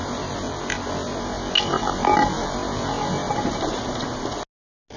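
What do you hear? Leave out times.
A few small splashes and drips of water, with light knocks against a glass container, as a pet rat dunks its head into shallow water and pulls out a pea, over a faint steady hum.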